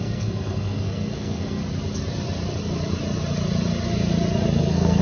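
A motor vehicle's engine running steadily, growing louder toward the end as it draws near.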